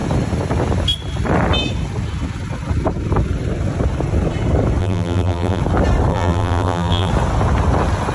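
Wind buffeting the microphone over the rumble of a motorcycle engine and road noise, riding through town traffic.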